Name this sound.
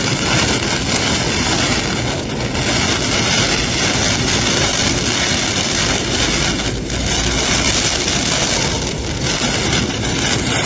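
sparkler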